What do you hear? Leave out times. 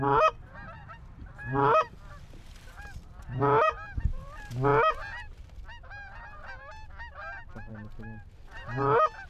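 Geese honking.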